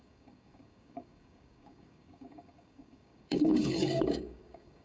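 A sudden loud metallic clank and rattle on a rocket's onboard camera, about three and a half seconds in, lasting about a second with a sharp click inside it before it fades. Faint light ticks come before it.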